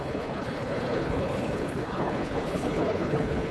stuttgart, kleiner schlossplatz
sunday on the Kleiner Schlossplatz
Stuttgart, Germany